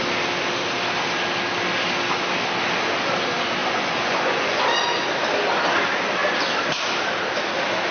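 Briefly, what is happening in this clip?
Steady clatter of an automatic edible-oil bottle filling line running, with plastic bottle caps rattling along a cap elevator into the sorting hopper.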